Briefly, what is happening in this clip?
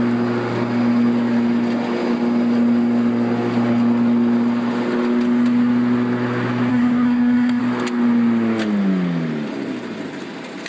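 Electric lawn tractor's Motenergy ME1004 motor and spinning mower blades running under cutting load, a steady loud hum.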